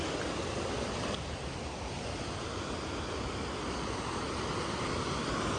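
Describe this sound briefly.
Mountain creek cascading over rocks.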